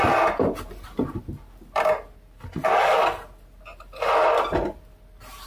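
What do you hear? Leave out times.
Wooden boards being handled.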